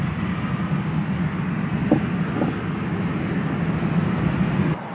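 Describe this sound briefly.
NASA T-38 Talon jet trainer's engines running as it rolls along the runway and taxis, a steady jet rush.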